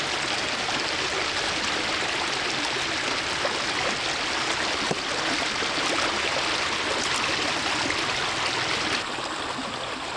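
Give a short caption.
Steady rushing, trickling water.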